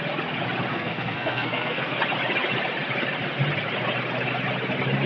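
Street traffic heard from a moving bicycle: a steady rushing hiss of road and air noise with the low hum of motor-vehicle engines nearby, one engine growing louder near the end.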